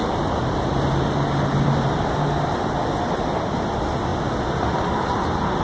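City traffic on a wet road: a steady wash of tyre and engine noise, with a low engine hum standing out for a second or two about half a second in.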